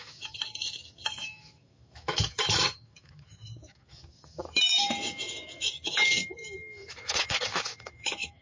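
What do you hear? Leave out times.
Metal clinks and clatters from a bicycle chainring and its fittings being handled and mounted at the crank, in several short bursts.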